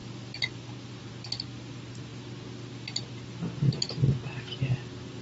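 Computer mouse clicking, about six sharp, quiet clicks, some in quick pairs, with a few soft low bumps about four seconds in.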